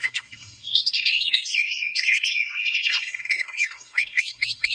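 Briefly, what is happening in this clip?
Songbirds singing and chirping in a dense, continuous chorus of quick high twitters and trills.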